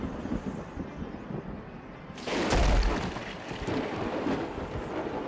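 Thunder: a low rumble, then a sudden loud thunderclap about two seconds in, with a deep rumble that slowly fades.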